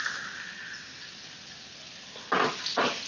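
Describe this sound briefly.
Chopped onions sizzling in hot oil in a frying pan.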